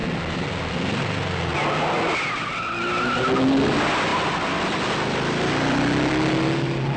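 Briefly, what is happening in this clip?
Car chase: car engines revving hard, rising in pitch again and again, with tyres squealing and skidding on the turns.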